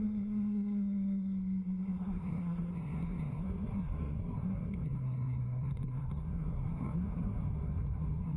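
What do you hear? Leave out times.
Motorcycle engine running under way.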